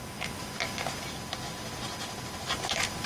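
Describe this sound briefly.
Hands handling paper and a glue stick on a journal page: light paper rustles and small clicks.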